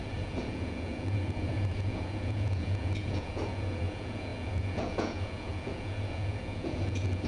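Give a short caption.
A train running at speed, heard from the driver's cab of an electric locomotive: a steady low hum under the rumble of wheels on rail.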